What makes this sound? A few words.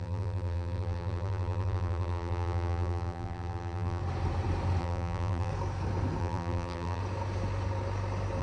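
backhoe loader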